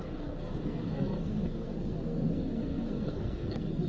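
Voices talking over a steady low rumble.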